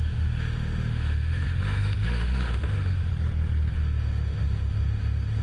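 Mercedes-AMG A45 hatchbacks' turbocharged four-cylinder engines idling at the start line with a deep, steady rumble, and a short rev about one and a half seconds in.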